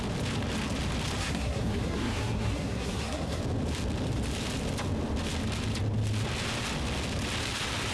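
Heavy rain and wind from a supercell's rear-flank downdraft striking a moving car, heard from inside the cabin: a loud, steady rush of rain on the roof and windshield over a low rumble of wind and road noise.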